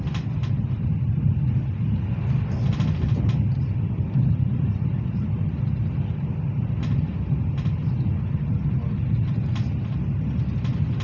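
Hyundai Rotem HRCS2 electric train running at speed, heard inside the passenger car: a steady low rumble of wheels on rail, with a few faint clicks scattered through it.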